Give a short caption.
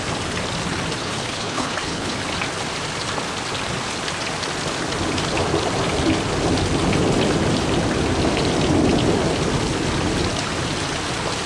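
Heavy downpour in a summer night thunderstorm: rain hissing steadily on the lawn, street and leaves.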